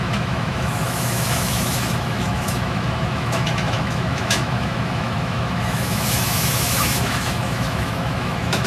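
A pot of braised chicken with sauce, potatoes and green onions cooking on the stove: hissing steam comes in twice, with a few sharp pops, over a steady low hum.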